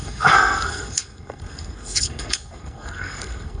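Rustling handling noise in grass with two sharp clicks about a second and a half apart, after a short "ah" near the start.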